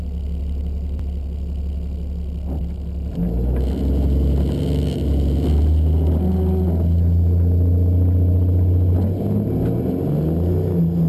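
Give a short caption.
Diesel drag-racing pickup's engine heard from inside the cab. It runs steadily at low revs.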